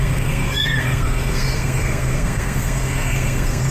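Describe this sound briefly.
Kittens mewing.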